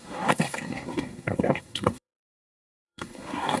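Close-miked chewing and wet, squishy mouth sounds from eating, with many small clicks. The sound drops out to total silence for about a second just past the middle, then the chewing resumes.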